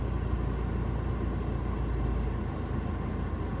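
Steady road noise inside a moving car: a low rumble from engine and tyres with an even hiss over it.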